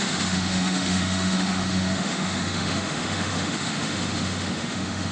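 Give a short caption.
Kubota DC70Plus rice combine harvester's diesel engine running steadily under harvesting load, a continuous low hum.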